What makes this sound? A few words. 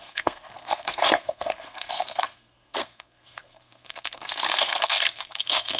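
card pack wrapper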